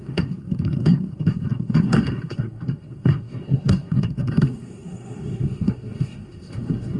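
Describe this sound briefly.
Plastic Mega Bloks building pieces being handled and pressed onto a playset: a run of small clicks and knocks.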